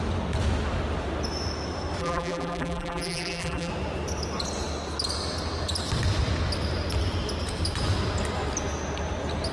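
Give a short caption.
Basketballs bouncing on a hardwood court during a team warm-up: repeated irregular thuds with short squeaks of sneakers on the floor.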